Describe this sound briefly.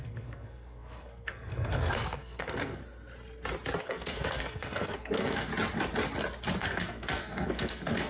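Plastic baby walker clattering and rattling in bursts of rapid clicks as a baby moves it about on a wooden floor and handles its tray toys.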